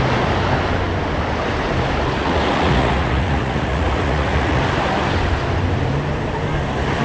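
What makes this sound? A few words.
waves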